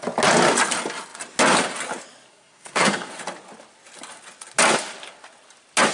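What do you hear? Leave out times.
A hickory club smashing an old metal bucket on the ground: about seven heavy strikes at irregular intervals, each trailing off briefly.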